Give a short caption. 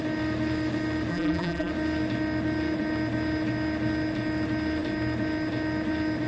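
Original Prusa i3 MK3 3D printer humming steadily with a constant tone while its print head stands still.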